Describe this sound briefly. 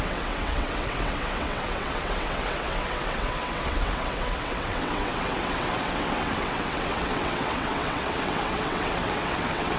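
Steady rush of the Vouraikos river's water running over rocks in the gorge.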